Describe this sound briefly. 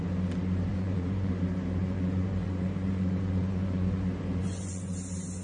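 Airbrush compressor running with a steady low hum.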